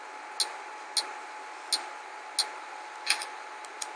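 Light, sharp taps of fingers on a tablet touchscreen, about one every two-thirds of a second with a quick double tap near the end, over a faint steady hum.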